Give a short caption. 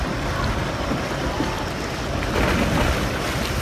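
A boat under way along a rocky shore: a steady rumble of the motor and rushing water, with wind on the microphone.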